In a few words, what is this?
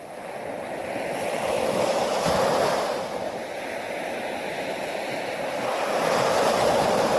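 ocean waves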